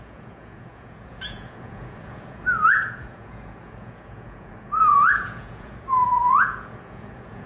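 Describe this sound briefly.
Cockatiel whistling.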